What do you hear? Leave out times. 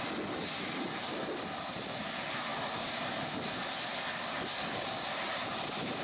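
Boeing 777-212's twin jet engines running at low taxi power as the airliner turns slowly on the runway: a steady, loud hissing engine noise that holds level throughout.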